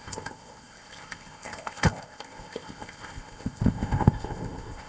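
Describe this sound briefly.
Water sloshing and bubbling heard through an underwater camera, in irregular bursts: some short and sharp, some longer rumbling runs of bubbles.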